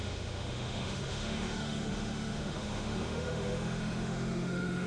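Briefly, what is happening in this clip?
TGB Blade 1000 quad's engine running under way, heard from on board, with a steady rush of wind and road noise.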